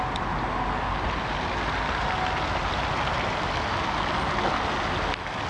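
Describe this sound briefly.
Steady rushing and splashing of a pond fountain's water jet falling back onto the water.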